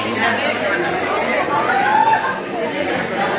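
Indistinct chatter of many shoppers talking at once in a large hall, with one voice standing out about two seconds in.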